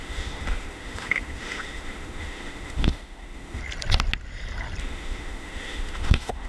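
Small sea waves lapping and sloshing at a camera held right at the water surface, with sharp slaps of water against it about three seconds in, twice around four seconds, and hardest a little after six seconds.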